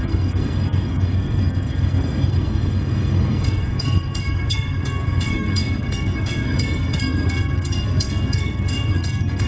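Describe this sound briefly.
Diesel freight locomotives running with a steady low engine rumble.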